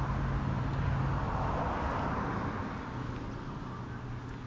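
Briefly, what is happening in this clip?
Cars passing one after another on the road alongside.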